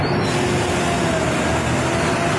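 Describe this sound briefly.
Hydraulic material-handling excavator with a clamshell grab running steadily, its engine and hydraulics giving a wavering whine as it swings and works the grab.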